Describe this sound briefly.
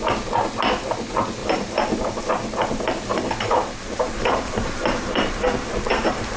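Pimento (allspice) berries being crushed with a stone pestle in a stone mortar.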